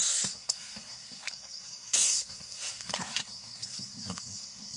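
A person biting into and chewing a roasted duck leg, with short noisy mouth sounds and clicks, over a steady high insect drone.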